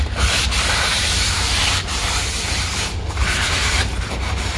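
A cloth rubbing and wiping over a new cross-drilled brake disc, a steady scrubbing noise broken by a few short pauses between strokes, as the disc's oily anti-rust coating is cleaned off.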